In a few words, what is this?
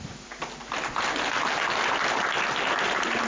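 applause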